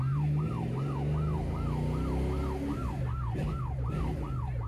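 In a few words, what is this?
siren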